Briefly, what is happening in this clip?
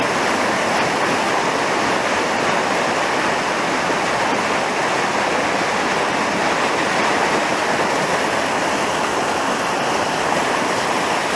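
Fast mountain river rushing over rapids: a steady, unbroken wash of whitewater.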